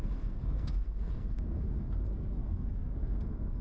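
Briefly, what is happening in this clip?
Vehicle driving, heard from inside the cab: a steady low rumble of engine and road noise.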